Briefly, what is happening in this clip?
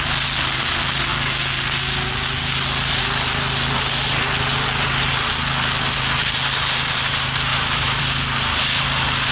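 Multiplaz 3500 water-plasma torch hissing steadily while brazing a cracked cast-iron band saw casting with brass rod, over a steady low hum.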